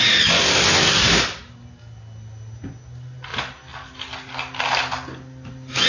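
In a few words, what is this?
power drill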